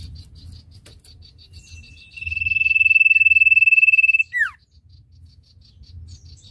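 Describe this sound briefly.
Common iora singing: long, steady, high whistled notes.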